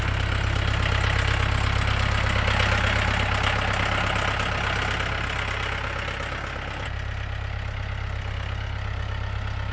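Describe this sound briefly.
Engine of a vehicle running steadily at low speed as it tows a wheeled wooden chicken coop across a pasture: an even, low drone.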